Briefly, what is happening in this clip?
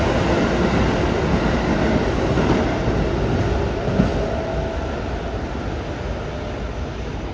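Keikyu 600 series electric train pulling away.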